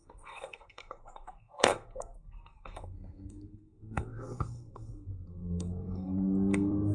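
Scattered light clicks and taps from handling the console's board and small parts, with one sharper click about one and a half seconds in.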